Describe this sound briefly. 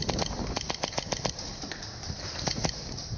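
Rapid airsoft gunfire.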